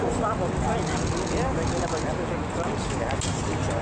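Several sharp smacks of baseballs off bats and into leather gloves during infield fielding practice, the loudest about three and a half seconds in, over indistinct voices of players talking on the field.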